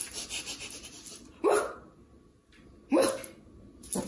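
Yorkshire terrier puppy giving two short barks, about a second and a half apart, each dropping in pitch. Faint rustling comes before the first bark.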